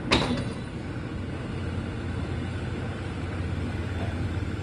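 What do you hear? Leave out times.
A rake of passenger coaches rolling slowly along the platform with a low steady rumble.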